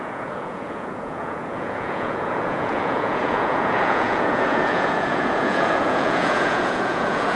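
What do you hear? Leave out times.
Airbus A350 airliner passing by on its Rolls-Royce Trent XWB turbofans.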